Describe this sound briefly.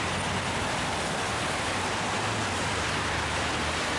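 Steady hiss of road traffic on wet asphalt, tyres swishing on the rain-soaked road, with a low rumble of engines underneath.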